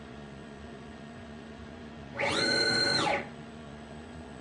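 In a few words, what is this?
CNC axis motor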